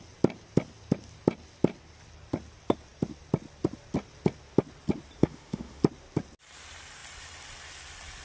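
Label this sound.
mortar and pestle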